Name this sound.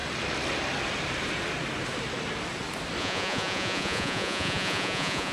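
ambient noise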